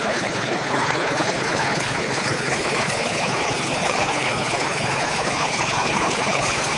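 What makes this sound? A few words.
stream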